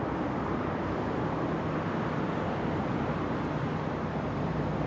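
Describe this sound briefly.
Steady traffic noise.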